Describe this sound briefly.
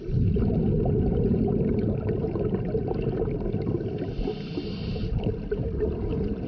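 Scuba diver breathing through a regulator underwater.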